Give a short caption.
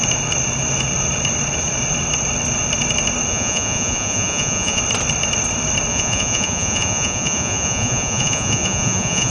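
Steady high-pitched trilling of insects, several unbroken tones at once, over a faint low hum.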